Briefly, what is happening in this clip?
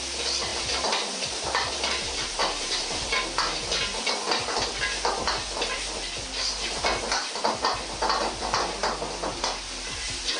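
Metal ladle stirring and scraping ground pork and chopped vegetables in a hot wok, in many quick, irregular strokes over a steady sizzle.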